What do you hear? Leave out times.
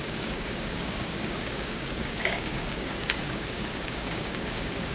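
Steady rain falling, an even hiss with a few sharper drop ticks here and there.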